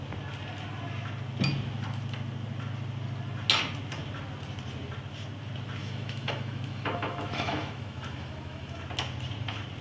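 Scattered clicks of a computer mouse being worked, the loudest about three and a half seconds in, over a steady low hum.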